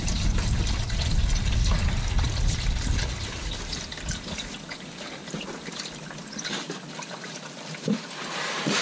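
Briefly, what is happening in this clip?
Warm engine oil draining from the oil pan of a 6.0-litre Vortec V8, a steady pouring trickle.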